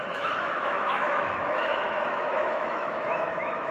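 Dogs barking and yipping without a break, one continuous din.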